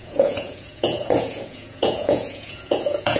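A metal spoon stirring and tossing a dry puffed-rice bhel mixture in a stainless-steel pot. The spoon clinks and scrapes against the pot in regular strokes, about two a second.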